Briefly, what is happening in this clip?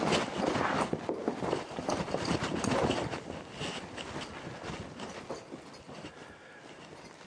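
A yearling horse's hooves and a person's feet shuffling and stomping on the ground as the horse moves around.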